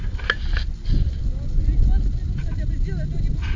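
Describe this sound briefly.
Wind buffeting an action camera's microphone as a low, uneven rumble, with scattered clicks and rustles of paragliding harness buckles and straps being handled and fastened, and faint voices.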